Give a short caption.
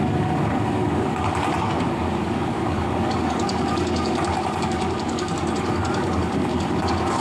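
Artificial volcano attraction erupting.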